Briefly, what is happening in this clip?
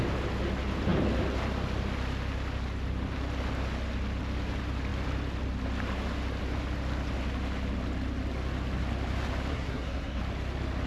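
Ferry engine running steadily with a low drone, over the rushing of the churned propeller wash and wind on the microphone.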